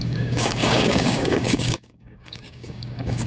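Camera handling noise as the camera is picked up and moved: rustling and scraping with a few small knocks over a low steady hum. The sound drops out suddenly a little past halfway, then faint clicks come back.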